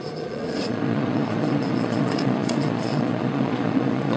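Fillet knife scraping and cutting along a silver carp's rib bones as the flesh is worked off them. It makes a steady rasping with faint small clicks and gets louder about a second in.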